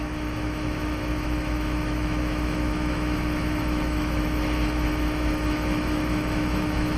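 Steady low electrical hum with a faint hiss, from the soundtrack's background noise. No other sound is heard.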